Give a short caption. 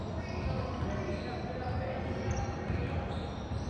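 Basketballs bouncing on a hardwood gym floor during play, with players' voices and shoe squeaks echoing in the large hall.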